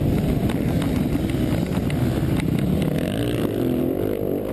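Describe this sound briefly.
Motocross bike engine heard close up from on board, running hard and revving up and dropping back again and again as the rider works the throttle.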